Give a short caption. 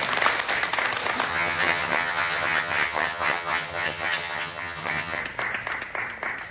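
Audience applauding.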